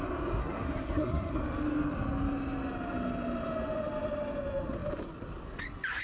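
Electric motorbike's motor whining under wind rumble, its pitch slowly falling as the bike eases off. A few short high squeaks come near the end.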